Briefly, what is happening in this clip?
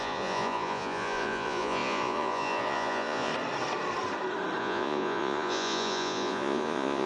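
Steady running noise of radio-controlled model construction machines, a MAN tipper truck and a wheel loader loading soil into the truck's trailer.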